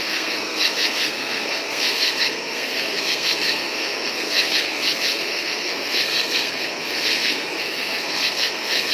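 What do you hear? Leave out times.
Crickets and katydids calling together in a dense night chorus.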